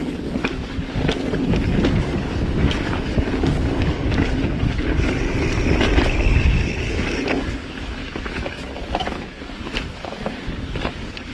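Wind buffeting a GoPro action camera's microphone as a Giant Trance full-suspension mountain bike descends a dirt trail, with tyres rolling and the bike clattering over bumps in frequent short knocks. A high steady squeal sounds for about two seconds in the middle.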